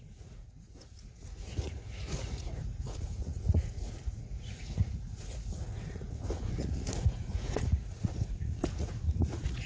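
Footsteps walking over pasture grass, with a steady low rumble under them. The short knocks come more often in the second half.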